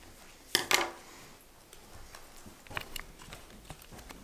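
Scissors snipping plastic glue packets open: two sharp snips close together about a second in, then a few fainter clicks around three seconds in.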